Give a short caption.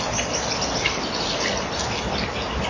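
Small birds chirping and twittering in the background, many short high calls coming in quick clusters, over a steady hiss and a low rumble.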